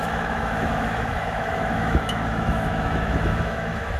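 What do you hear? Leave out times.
Compact tractor engine running steadily as the tractor, carrying a post-hole auger, drives across the yard.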